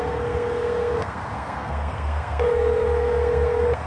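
Telephone ringback tone on an outgoing call, heard through a phone's speaker: a steady mid-pitched tone rings twice, each ring about a second and a half to two seconds long with a short pause between, while the call waits to be answered.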